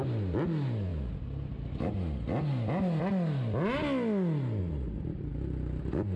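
Kawasaki Z1000's inline-four engine revved in quick throttle blips through an Austin Racing carbon slip-on muffler held on by hand. The highest rev comes about three and a half seconds in, followed by a short steady idle, then more blips near the end.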